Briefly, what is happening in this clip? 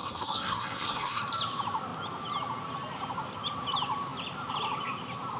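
Hillside forest ambience: a steady chorus of many short calls at one pitch.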